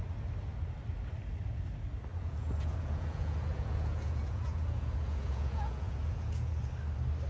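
A car engine idling with a steady low rumble, with faint voices of people in the background.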